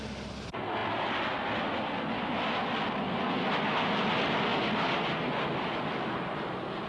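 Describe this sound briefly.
Jet aircraft flying over.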